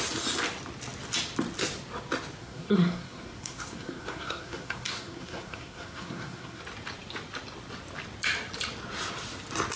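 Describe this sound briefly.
Close-miked eating sounds: bites, chewing and lip smacks on buttery corn on the cob, coming in irregular clusters of short wet clicks.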